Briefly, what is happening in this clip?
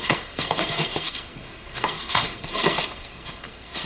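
Metal end cap being screwed by hand onto the threads of an anodized Canton Accusump oil accumulator cylinder: quiet, irregular scraping and clicking of the threads and of hands on the metal.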